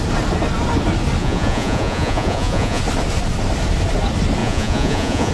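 Passenger train running along the track: steady loud rumble of its wheels on the rails, with faint irregular knocks, heard through an open coach window.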